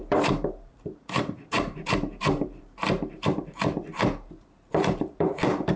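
Large kitchen knife chopping red bell pepper into small cubes on a cutting board: a steady run of sharp knocks, about three a second, with a couple of brief pauses.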